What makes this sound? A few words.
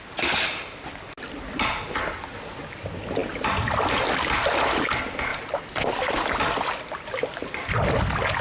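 water splashing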